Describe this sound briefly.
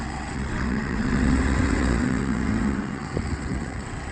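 Manitou MLT634LSU telehandler's turbo diesel engine running as the machine drives across the yard.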